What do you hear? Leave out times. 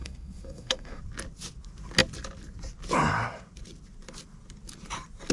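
A plastic push-in cable connector and yellow 12-2 non-metallic cable being pushed into a metal junction box's knockout by hand: scattered small clicks, creaks and scrapes.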